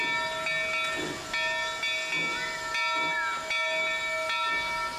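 Steam whistles sounding a run of short notes, each half a second to a second long, whose pitch changes from note to note, over a steady hiss of steam.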